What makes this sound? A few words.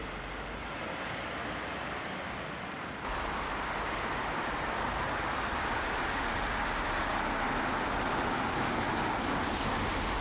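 police siren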